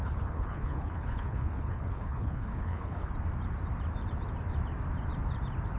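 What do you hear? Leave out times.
Wind buffeting an outdoor microphone: a steady, fluttering low rumble.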